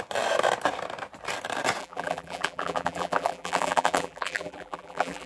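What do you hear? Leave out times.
Cardboard toy box being handled and opened, with the clear plastic insert tray scraping and crinkling.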